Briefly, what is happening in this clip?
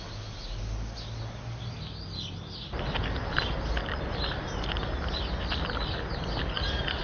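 Outdoor garden ambience: many small birds chirping over a steady low background hum.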